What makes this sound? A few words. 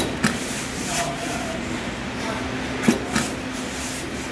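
machine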